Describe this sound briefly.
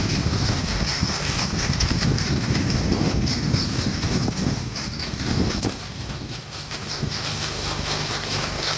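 Air-lift well drilling.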